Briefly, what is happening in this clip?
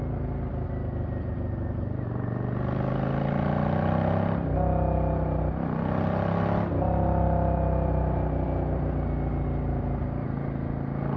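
Yamaha V-Star 650's air-cooled V-twin under way.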